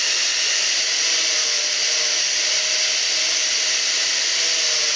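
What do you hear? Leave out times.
Electric angle grinder running continuously, its disc grinding and shaping a small block of wood, a steady whine under the rasp of the abrading wood.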